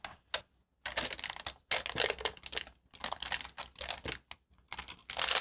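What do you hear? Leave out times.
Clear plastic piping bag crinkling and rustling as it is handled and twisted, in irregular bursts.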